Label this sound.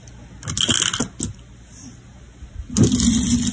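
jewelry handling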